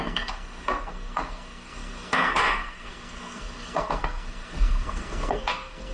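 Glass mixing bowl clinking and knocking against a stainless steel stand-mixer bowl and the counter while dry ingredients are tipped in: a scatter of sharp clinks, the loudest pair about two and a half seconds in.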